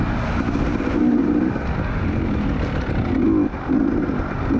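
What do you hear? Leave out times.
Trail motorcycle engine running under load, revving up and down again and again as the throttle is opened and closed, with short drops in loudness between pulls.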